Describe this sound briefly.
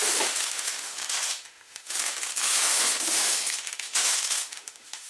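A LEGO set's cardboard box being opened and unpacked: plastic bags of bricks crinkling and rustling.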